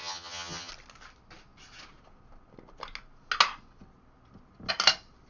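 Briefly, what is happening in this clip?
Foil trading-card pack wrapper being torn open and crinkled.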